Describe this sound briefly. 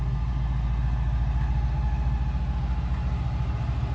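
A car engine idling steadily.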